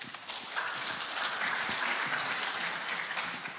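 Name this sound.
applause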